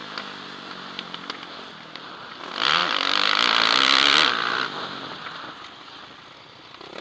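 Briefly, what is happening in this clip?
Yamaha motocross bike's engine racing on a dirt track, heard from the rider's helmet. The engine revs rise and fall through the gears, with repeated loud full-throttle surges.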